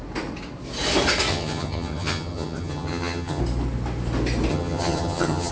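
Restaurant dishes and cutlery clinking and clattering in scattered knocks. A steady low hum comes in about halfway through.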